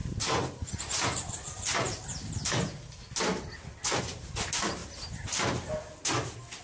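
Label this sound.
hoe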